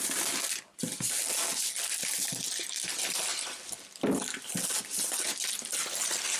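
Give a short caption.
Clear plastic shrink wrap crinkling and crackling as it is pulled off a cardboard game box.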